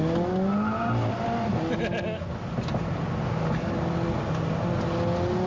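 Turbocharged 2.0-litre four-cylinder engine of a big-turbo MK5 Golf GTI heard from inside the cabin under hard acceleration. Its pitch rises for about a second and a half, drops at a gear change, then climbs again more slowly in the next gear.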